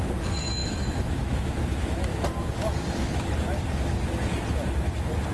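A loud, steady low rumble of outdoor background noise with faint voices.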